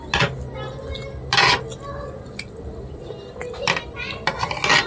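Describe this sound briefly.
Metal spoon scraping and clinking against a plate while scooping rice, with several sharp clinks.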